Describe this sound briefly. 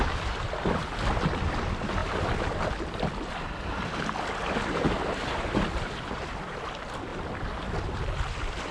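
River current rushing and splashing against the bow of a kayak moving through riffles, with wind rumbling on the microphone.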